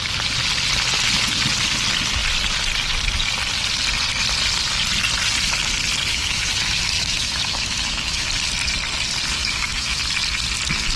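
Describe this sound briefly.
Pieces of red snapper shallow-frying in hot oil in a skillet.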